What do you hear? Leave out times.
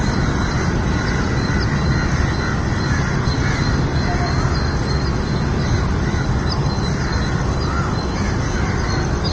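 Birds calling again and again over a steady low hum of city traffic. A faint steady high tone runs along underneath.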